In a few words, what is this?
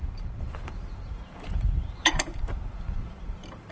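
pipe wrench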